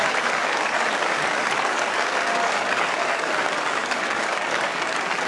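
Baseball spectators applauding a two-run home run: many hands clapping at once, steady throughout.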